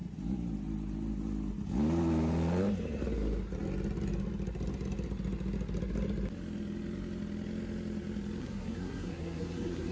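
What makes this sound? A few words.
motorcycle engine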